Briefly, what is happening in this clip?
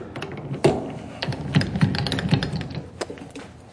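Metal tools and lathe tooling handled by hand: irregular clicks, knocks and small metallic clatters.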